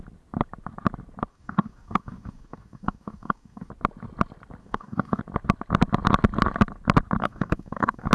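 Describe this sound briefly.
Water splashing and sloshing right against a camera strapped to a swimming dog's back, with constant clicks and knocks from the harness mount.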